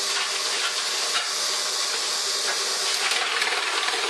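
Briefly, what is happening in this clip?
Electric-motor wood chipper running under load, chipping wood with a loud, steady, dense clatter of many rapid clicks and a hiss.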